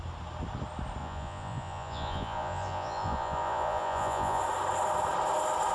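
A Northern Class 150 Sprinter diesel multiple unit approaching, growing steadily louder as it nears.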